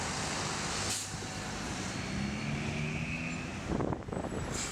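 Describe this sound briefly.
Heavy road traffic on a busy multi-lane city avenue.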